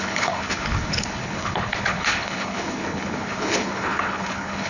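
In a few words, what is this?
screwdriver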